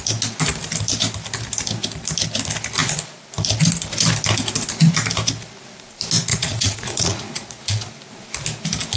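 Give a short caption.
Computer keyboard typing.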